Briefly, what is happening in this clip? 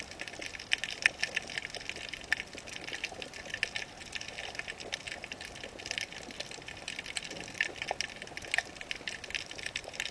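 Underwater ambience picked up by a GoPro in its waterproof housing: a muffled water hiss with a dense, irregular crackle of tiny clicks.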